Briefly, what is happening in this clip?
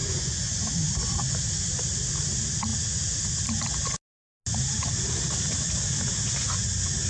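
Outdoor ambience: a steady high hiss with a low rumble underneath and a few faint ticks.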